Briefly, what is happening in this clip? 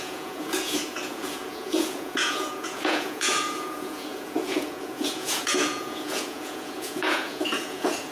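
A metal spoon knocking and scraping against a stainless steel cooking pot during stirring: irregular sharp clinks, a few ringing briefly, about a dozen in all.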